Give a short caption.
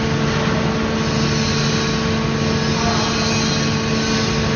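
Hydraulic injection moulding machine running through a moulding cycle.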